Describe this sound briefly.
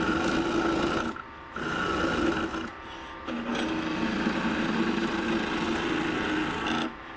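Curved skew chisel cutting a spinning oak spindle on a wood lathe: a rasping hiss of shavings peeling off in passes, broken by brief pauses.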